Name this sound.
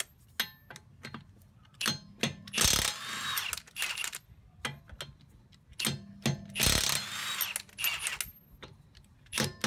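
impact wrench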